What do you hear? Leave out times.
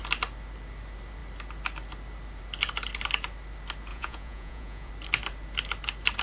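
Typing on a Cherry G80-3000S TKL keyboard with Cherry MX Brown tactile switches, PCB-mounted without a plate, and ABS keycaps.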